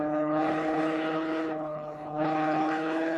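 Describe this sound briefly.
Four-cylinder engine of a track-prepared Mini Cooper, heard from inside the stripped cabin while lapping a circuit.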